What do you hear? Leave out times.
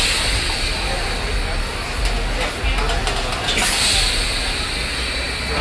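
Ride noise inside an electric shuttle bus on the move: a steady low rumble from the road and the bus body.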